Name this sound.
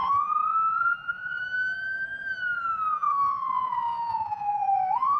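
fire truck siren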